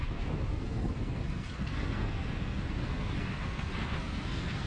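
Wind rushing over the microphone of a camera carried by a skier gliding down a groomed run. It makes a loud, steady low rumble, with the hiss of skis sliding over snow.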